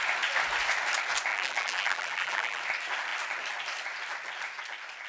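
Audience applauding after a talk, a dense, even clapping of many hands that slowly fades toward the end.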